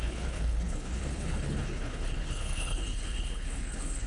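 Steady low rumble of road traffic, with a heavy vehicle's engine running close by.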